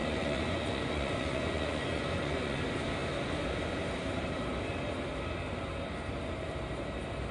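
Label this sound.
train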